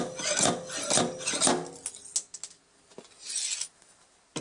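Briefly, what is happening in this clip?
Plastic dent-repair pulling tabs and tools being handled against a car body panel: two runs of rubbing and scraping with many sharp clicks.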